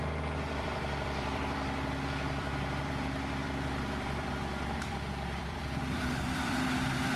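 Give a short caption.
Diesel engine of heavy road-building machinery running steadily.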